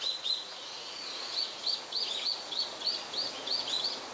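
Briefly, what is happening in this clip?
A small bird calling.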